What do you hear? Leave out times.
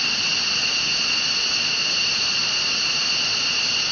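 F-15E Strike Eagle's jet engines running steadily on the ground with a loud, high-pitched whine.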